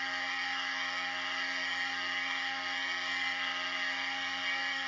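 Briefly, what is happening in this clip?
Electric hair clippers running continuously with a steady, even buzz.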